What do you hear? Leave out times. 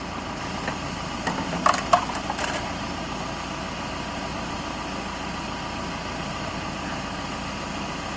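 A small gasoline engine idling steadily.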